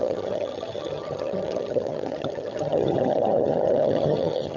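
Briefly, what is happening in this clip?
A scuba diver's regulator breathing, recorded underwater.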